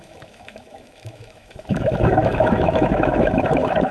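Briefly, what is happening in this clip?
Scuba diver breathing through a regulator underwater, several breath cycles of hissing inhalations alternating with bubbling exhalations.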